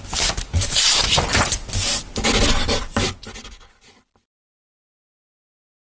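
Scratchy handwriting sound: a rapid series of short writing strokes that thins out and stops about four seconds in.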